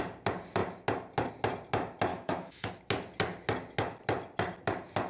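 Wooden mallet striking a wood-carving chisel into a pine board in a steady run of sharp knocks, about four a second. This is stock removal, chopping the waste down to level.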